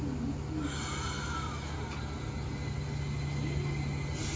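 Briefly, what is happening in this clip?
Iyotetsu 5000-series low-floor trams at a stop, one pulling away.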